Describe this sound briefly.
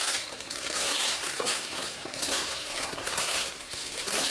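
Wrapping paper being torn and crumpled off gift boxes, in irregular rustling bursts.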